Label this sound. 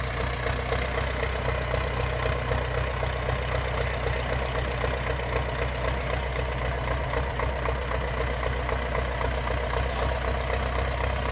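tractor engine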